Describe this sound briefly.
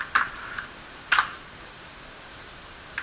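Computer keyboard keystrokes.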